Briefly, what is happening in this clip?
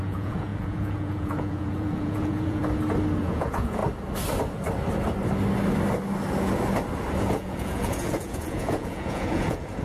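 Ganz-MÁVAG M41 diesel-hydraulic locomotive pulling out with a passenger train: a steady diesel engine note.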